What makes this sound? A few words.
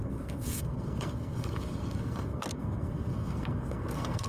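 catch pole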